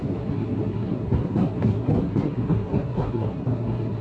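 Class 50 steam locomotive running, heard from the footplate: a steady rumble and rattle, with a run of sharp knocks of the wheels over rail joints and points from about one and a half seconds in to about three seconds in.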